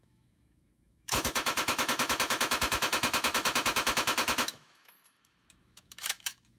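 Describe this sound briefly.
Suppressed submachine gun firing two long full-auto bursts.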